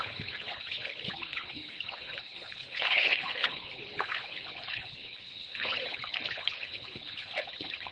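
River water splashing and dripping as a hook line is hauled hand over hand out of the water by a man wading in it. The loudest splash comes about three seconds in, with smaller splashes later.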